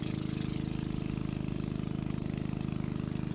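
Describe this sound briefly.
A small engine ticking over at a pulsing idle.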